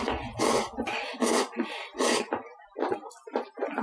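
Instant cup noodles being slurped from chopsticks: about four loud slurps in the first two and a half seconds, followed by quieter chewing and small clicks.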